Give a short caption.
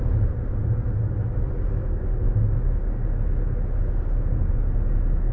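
A truck's diesel engine and road noise heard from inside the cab as it drives: a steady low rumble.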